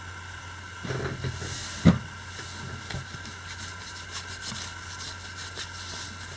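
Hands handling small objects: a short rustle, then one sharp knock about one and a half seconds in, followed by a run of light clicks and ticks, over a steady low hum.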